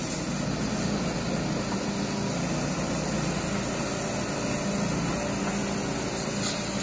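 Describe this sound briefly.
Hydraulic excavator's diesel engine running steadily under load while its pulverizer attachment crushes a masonry wall, with scattered cracks and crunches of breaking concrete and brick several times.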